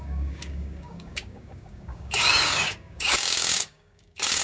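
Milwaukee 2767 M18 Fuel half-inch high-torque cordless impact wrench hammering on a truck wheel nut with a 41 mm socket, in three short bursts about two, three and four seconds in. The first burst opens with a rising whine as the motor spins up.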